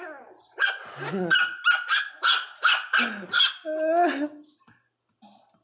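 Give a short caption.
Miniature pinscher puppies barking angrily in a squabble over a bone.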